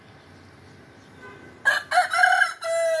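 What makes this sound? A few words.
rooster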